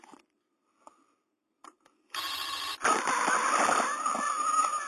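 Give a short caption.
Scattered plastic clicks and knocks from a Duplo toy train and its track.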